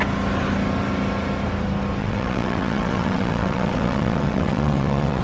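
Steady low mechanical hum of a running motor, with a second, lower hum joining about four seconds in.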